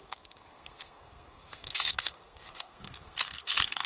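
Handling noise of a torn latex condom being worked on a Glock 17 pistol's slide: scattered small clicks and rubbing, with short scratchy stretches about two seconds in and again near the end.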